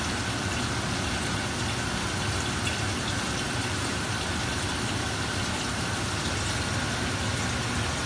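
Steady low hum of aquarium pumps with water running through the grow-out tanks' plumbing, with a faint steady whine above it.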